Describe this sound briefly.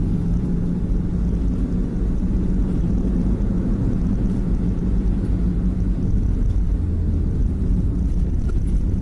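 Steady low rumble of a moving car's engine and road noise, heard from inside the cabin.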